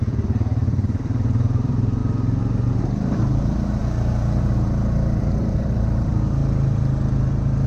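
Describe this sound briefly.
ATV engine running steadily as the quad rides along a trail, its pitch rising and falling a little with the throttle.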